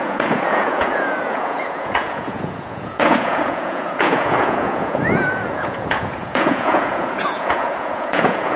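Fireworks display: several sharp bangs of bursting shells, one every second or two, over a continuous crackle.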